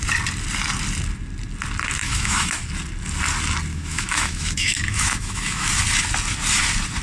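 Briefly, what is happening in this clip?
Plastic bubble wrap crinkling and crackling, with many sharp clicks, as it is handled, cut with a utility knife and pulled away by hand.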